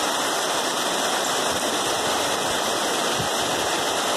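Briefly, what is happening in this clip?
A river in flood rushing over rapids and submerged branches.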